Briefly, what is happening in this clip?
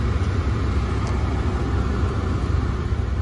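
Steady low rumble of a car driving slowly, heard from inside the cabin: engine and tyre noise.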